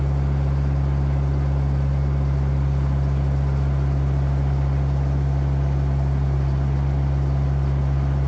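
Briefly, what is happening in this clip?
TimberKing 2020 bandsaw sawmill's engine idling steadily, a constant low hum.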